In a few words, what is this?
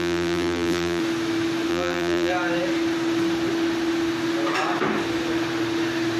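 electric fan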